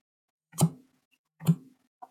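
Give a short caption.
Baseball cards being flipped one by one from the front of a hand-held stack to the back.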